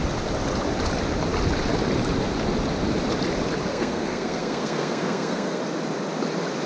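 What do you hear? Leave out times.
Mountain river's water rushing steadily.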